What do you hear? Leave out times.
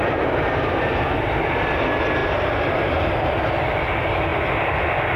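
Airliner jet engines running steadily as aircraft move on the airfield.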